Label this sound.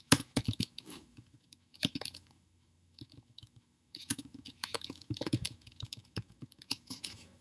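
keyboard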